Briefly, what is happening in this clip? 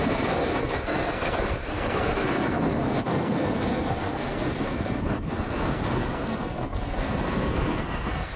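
A snowboard sliding and scraping over rough, chopped-up snow.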